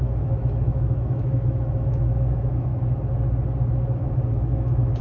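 Steady low background hum, with a few faint light clicks.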